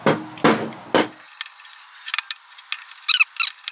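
Metal tools and a clamp knocking and clinking against a large steel ball bearing on the bench: three sharp knocks in the first second and a half, then fainter metal clinks.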